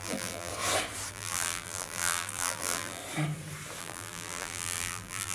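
Handheld eraser wiping a whiteboard, rubbed across the board in a series of brushing strokes that stop near the end.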